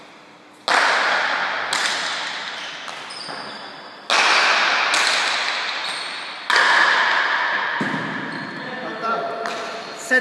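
Paleta cuir pelota rally: the leather ball is struck by wooden paletas and slams off the court walls. About six sharp cracks come one to two seconds apart, the loudest at about one, four and seven seconds in. Each crack rings on in the long echo of the large indoor court.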